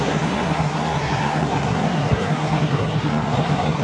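Racing motorcycle engines on a dirt flat track, running with a steady drone; the engine note rises and falls in the middle as a bike passes.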